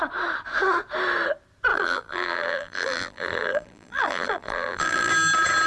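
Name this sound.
telephone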